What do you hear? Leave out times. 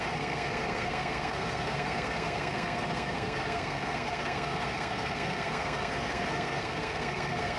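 Komatsu 705A motor grader's diesel engine running steadily at idle, belt-driving the freshly repaired AC compressor as it is charged with freon.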